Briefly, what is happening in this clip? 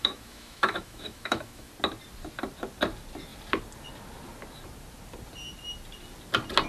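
Clicks and small knocks of parts being handled on a Kalita Next G electric coffee grinder's grinding head as its burr is taken off.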